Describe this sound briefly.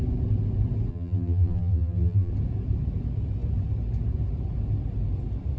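Toyota HiAce minibus with a 2.8-litre diesel engine, running, heard from inside the passenger cabin as a steady low engine and road rumble.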